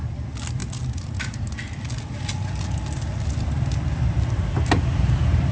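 Steady low rumble of road traffic, with a few light metallic clicks and taps as a Zippo lighter is handled; the sharpest click comes about five seconds in.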